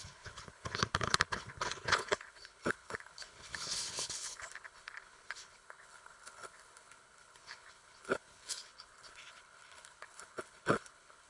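Camera handling noise as the camera is picked up and moved: a cluster of knocks and scrapes lasting about two seconds, a brief rustle a little later, then faint occasional ticks.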